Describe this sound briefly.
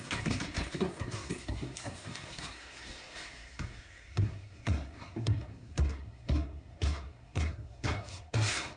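Pit bull moving about excitedly on a tiled floor in a small room.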